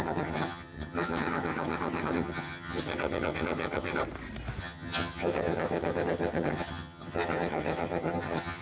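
A scratch-off lottery ticket being scraped with a small metal tool: rapid back-and-forth scratching of the coating in several bursts of a second or two each, with short pauses between.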